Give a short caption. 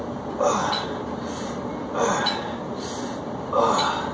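A man's hard, effortful breathing in time with seated dumbbell shoulder presses.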